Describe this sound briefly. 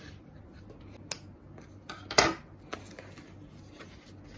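Scissors snipping.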